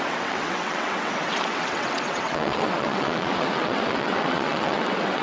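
Steady rush of water splashing and churning against the foot of a concrete block at the river's edge. It grows slightly louder a little under two and a half seconds in.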